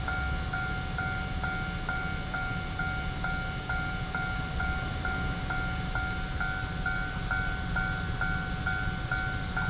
Narrow alley, Cicada cry, Traffic sound, The train runs through, Railroad Crossing
Zhongli District, Taoyuan City, Taiwan, 28 July 2017, ~06:00